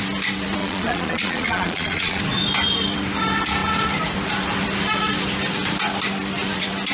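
Metal spatula scraping and clacking against a steel wok as noodles are stir-fried, with sharp knocks every second or so and the food sizzling. A steady low hum runs underneath.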